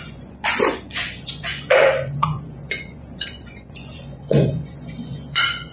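Metal teaspoon stirring tea in a glass mug, knocking against the glass in a string of sharp, irregular clinks, about a dozen.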